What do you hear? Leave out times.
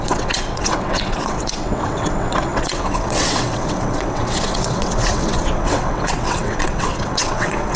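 Close-miked biting and chewing of a crusty sesame-seeded bun: many sharp crunches of the crisp crust over steady chewing.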